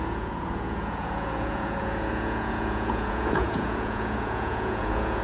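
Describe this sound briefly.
125B excavator's diesel engine running steadily under load as the bucket digs sandy gravel.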